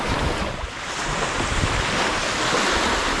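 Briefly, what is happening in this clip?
Small lake waves washing onto a sandy shore, swelling louder now and then, with wind gusting on the microphone.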